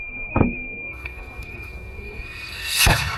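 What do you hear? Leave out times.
Aluminised sugar-propellant rocket motor exploding (a case failure from over-pressure).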